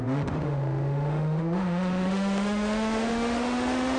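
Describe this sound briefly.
Volvo S60R's turbocharged five-cylinder engine through a 3-inch straight-pipe exhaust, heard right at the tailpipe while driving.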